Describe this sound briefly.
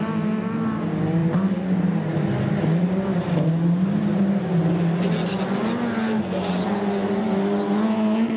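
Engines of autocross race cars revving hard on a dirt track. Several engines overlap, their pitch repeatedly climbing and dropping with throttle and gear changes.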